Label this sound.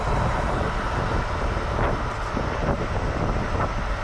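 semi truck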